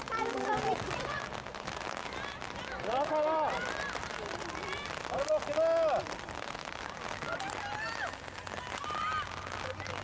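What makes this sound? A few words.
voices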